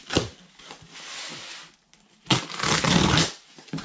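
Knife slitting the packing tape on a cardboard box, with a few short scrapes, then the cardboard flaps scraped and pulled open. The loudest part is a second of scraping and rustling that starts about two and a half seconds in.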